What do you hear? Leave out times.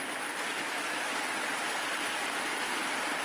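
Marx 1666 tinplate O gauge toy train running along tinplate track, heard from a car coupled right behind the tender: a steady, even rattle of wheels on the rails together with the locomotive's motor.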